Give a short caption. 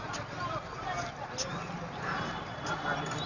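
Footsteps on a concrete road: scattered, irregular clicks, faint, with a murmur of distant voices underneath.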